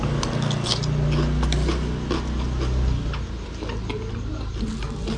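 Close-up chewing of crunchy raw vegetables, many short wet crunches and mouth clicks, with a low hum under the first three seconds.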